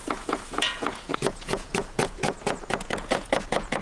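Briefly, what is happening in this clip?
Halved quail sizzling in hot oil and butter in a cast-iron kazan, stirred with a metal spatula.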